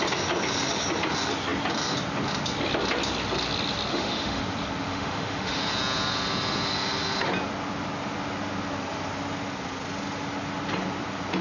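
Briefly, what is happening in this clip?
Komatsu PC200LC-7L excavator's six-cylinder diesel running steadily, with irregular knocks and scrapes from the machine working.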